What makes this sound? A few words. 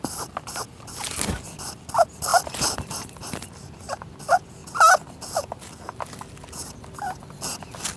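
rabbit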